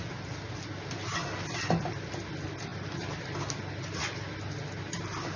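A spatula stirring fried cauliflower through a bubbling gravy in a nonstick pan: a few soft scrapes and clicks over a faint steady hiss.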